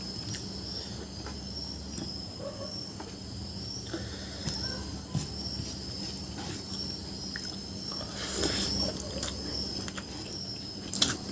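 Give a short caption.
Crickets chirping steadily, a high, evenly pulsing trill, with a few soft clicks and smacks of eating by hand from a plate of rice scattered through it.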